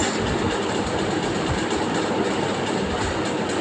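Chopped onions sizzling steadily as they fry in hot oil and ghee in a kadhai, with a spoon stirring and scraping through them.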